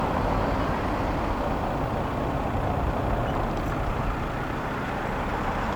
Berlin: Vermessungspunkt Maybachufer / Bürknerstraße - Klangvermessung Kreuzkölln ::: 12.04.2011 ::: 16:57
Berlin, Germany, 12 April 2011